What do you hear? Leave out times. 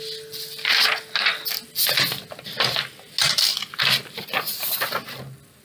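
A sheet of paper being handled and flipped, a run of sharp, irregular rustles and crackles.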